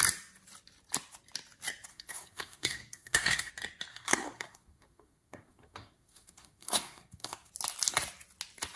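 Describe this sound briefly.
Slime and soft clay being peeled out of thin plastic puzzle-piece containers and squeezed by hand: sticky tearing and crackling of the plastic trays in irregular bursts.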